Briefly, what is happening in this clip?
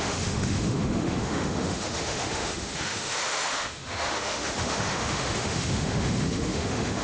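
Wind rushing over the microphone of a camera worn by a skier going downhill.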